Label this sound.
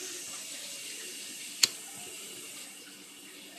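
water tap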